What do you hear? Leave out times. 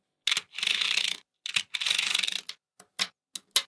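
Small neodymium magnet balls clicking as strips of them snap onto a slab of magnet balls, in quick irregular sharp clicks.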